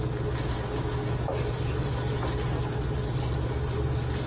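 Skillet of noodles and chicken in sauce on a slow simmer with a faint sizzle, stirred with a wooden spoon that taps the pan sharply right at the start and lightly a couple more times. A steady low hum runs underneath.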